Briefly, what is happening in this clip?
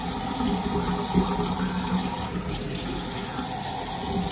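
Tap water running steadily into a sink.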